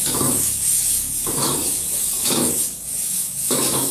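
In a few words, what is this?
wok stirring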